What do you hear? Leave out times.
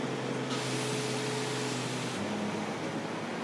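Grove TM1500 hydraulic truck crane running as its boom is lowered.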